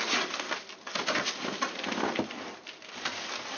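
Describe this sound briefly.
Plastic bubble wrap rustling and crinkling as it is handled and pulled out of a cardboard box, in an irregular run of crackles with short clicks.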